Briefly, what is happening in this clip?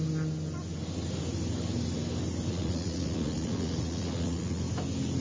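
Compressed-air gravity-feed paint spray gun hissing steadily as it sprays paint, with a faint low hum underneath.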